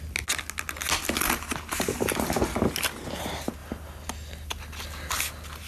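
Scissors cutting and prying at the bottom of a small cardboard box, giving scattered sharp clicks with bits of cardboard scraping and tearing. The sharpest click comes about a second in.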